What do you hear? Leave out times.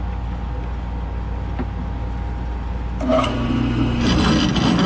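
Floor-standing drill press running.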